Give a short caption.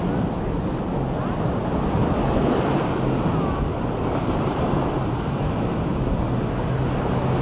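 Small waves breaking and washing up a sandy shore.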